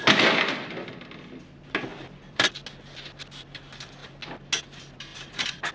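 Sheet-steel drawer parts clattering and scraping on a steel workbench top, followed by scattered light metallic clicks and clinks as small bolts and nuts are fitted by hand.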